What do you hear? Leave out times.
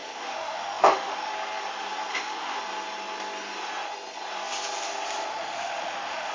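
Hoover front-loading washing machine running on its rinse.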